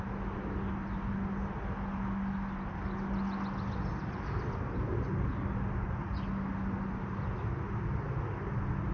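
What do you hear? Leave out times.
Steady outdoor background rumble and hiss with a low hum running through it, and a few faint knocks.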